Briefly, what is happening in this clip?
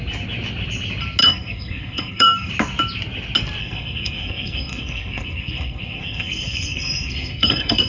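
A metal spoon clinking and tapping against a small glass bowl now and then during eating.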